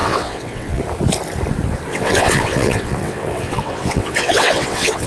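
Wind buffeting the microphone over shallow seawater, with irregular splashes and rustles as feet in flip-flops wade over submerged rocks; the loudest burst comes near the end.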